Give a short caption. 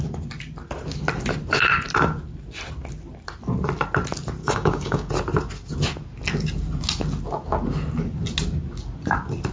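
A dog working a wooden treat-puzzle board: wooden cylinders knocking and scraping against the board as it noses them out of their holes, with chewing and crunching of small treats in between.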